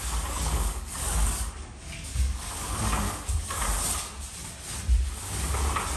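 Paint rollers rubbing over a wall in repeated strokes, each pass swelling and fading, about once a second.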